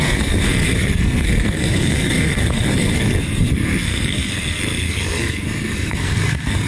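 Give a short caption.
Motocross motorcycle engine, a 1983 Husqvarna TC 500, running hard under load. The throttle is opened and closed again and again, so the engine note keeps rising and falling, with a few brief cuts.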